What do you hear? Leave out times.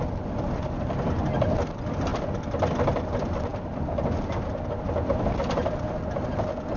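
Road noise inside a car cruising at highway speed: a steady low rumble from tyres and engine, with a steady mid-pitched hum over it.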